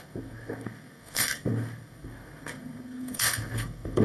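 Two sharp clicks of steel tailoring scissors, about two seconds apart, with faint rustling of fabric being folded between them.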